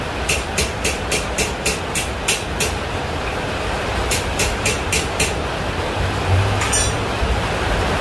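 A 2-pound round hammer tapping hot steel pipe on an anvil in quick, light, ringing blows, about four a second: a run of about ten, a pause, then five more. A single clank comes a little after six and a half seconds in.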